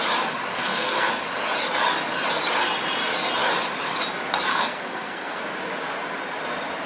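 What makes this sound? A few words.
stirring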